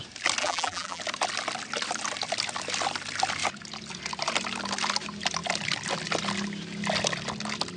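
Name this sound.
crumbling block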